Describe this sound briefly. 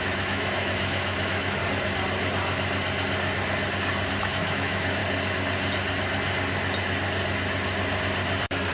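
Electric motor of a woodworking machine running steadily with nothing being cut: a constant, unchanging hum, with a few faint ticks.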